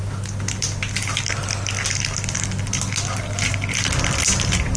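Thick chili sauce poured onto blended chili paste in a wok: faint, scattered small wet clicks and crackles, with one sharper click near the end, over a steady low electrical hum.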